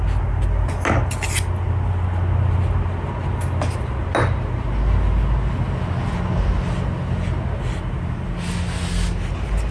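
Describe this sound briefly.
A flat wash brush rubbing and dabbing across semi-sized Jen Ho rice paper, softening the edges of the colour, with a few sharp clicks.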